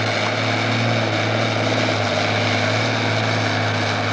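Farm-stock pulling tractor's diesel engine running flat out under heavy load, dragging the weight-transfer sled, with a steady, unchanging pitch.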